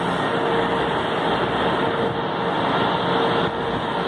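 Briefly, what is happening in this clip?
Metro train running through an underground station: a loud, steady rumble of wheels on rails, with a steady hum underneath.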